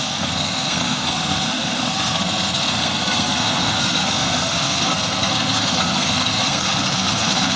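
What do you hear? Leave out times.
Tracked rice combine harvester running while harvesting: a steady engine and machinery drone that grows a little louder as the machine comes closer.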